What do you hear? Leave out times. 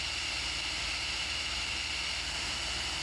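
Multirotor drone's electric motors and propellers whining steadily in flight, heard from the on-board camera, with a high pitched tone over a constant hiss and some low wind rumble on the microphone.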